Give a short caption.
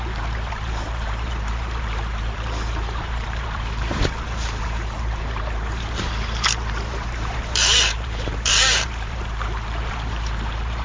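River water running steadily around a wading angler.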